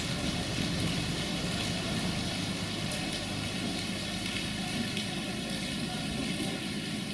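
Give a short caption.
Diesel engine of a Romanian LVT/LVS 'Ferkeltaxi' two-car railbus droning steadily as the railcar moves off during shunting, under a continuous hiss of heavy rain.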